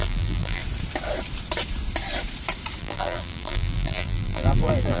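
Metal spatula stirring chopped onion and garlic sautéing in oil in a metal wok, with repeated sharp clinks of the spatula against the pan over a low sizzle.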